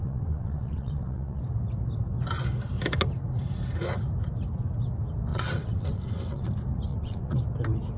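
A plastic crate propped on a wooden stick is handled and shifted, giving two brief scraping rustles with a few light clicks about three seconds apart, over a steady low rumble.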